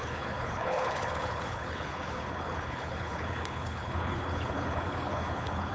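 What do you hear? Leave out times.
Outdoor ambience: a steady low rumble with a thin steady high tone over it, and a few faint sharp ticks.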